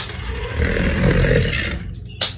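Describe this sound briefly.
A cat purring as it is rubbed.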